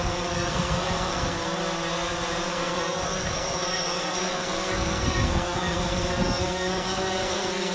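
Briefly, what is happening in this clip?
Small drone hovering high in the sky, a faint, steady buzz of several held tones, over an irregular low rumble of wind on the microphone.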